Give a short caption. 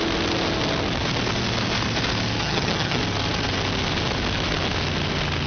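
Dirt-track modified race car's V8 engine, heard loud from inside the cockpit while racing. Its pitch dips and rises as the driver lifts and gets back on the throttle.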